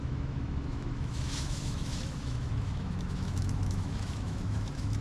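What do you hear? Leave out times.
Steady low rumble of motor traffic.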